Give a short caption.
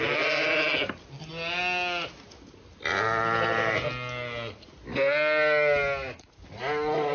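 Zwartbles ewes bleating one after another: about six long, wavering bleats from several sheep of the flock.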